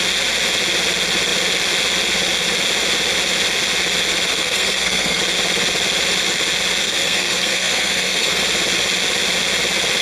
Sound effects > Objects / House appliances
Blender Blending
Sound of a blender mixing, nothing out of the ordinary, made with my blender, recorded with a share sm58
Blending, blender